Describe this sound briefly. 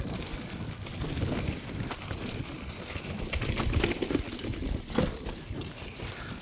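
Mountain bike descending a dry, rocky dirt trail: wind buffeting the microphone, with tyres crunching over dirt and stones and frequent knocks and rattles from the bike over the bumps.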